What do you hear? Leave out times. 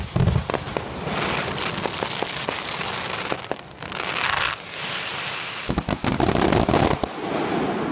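Fireworks display: aerial shells bursting with repeated sharp bangs, several coming in quick clusters, over continuous crackling.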